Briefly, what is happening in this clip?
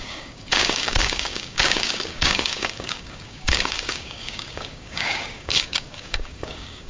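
Shotgun fired from the shooter's own shoulder in quick strings of loud shots, with short pauses between strings. Between the shots come many smaller clicks and knocks as shells are loaded and the gun is handled.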